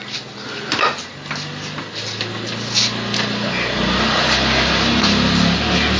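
A motor engine humming, growing louder over several seconds and easing off near the end. A brief sharp sound comes about a second in.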